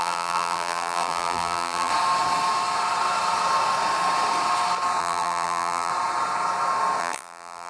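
12-volt DC gear motor of a solar tracker drive running under power, turning the threaded drive shaft: a steady whir with a steady whine in it. A sharp click comes near the end, and the sound drops away after it.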